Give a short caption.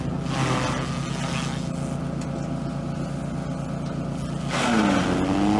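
Elephant-grass chopper (chaff cutter) driven by a small engine, running steadily.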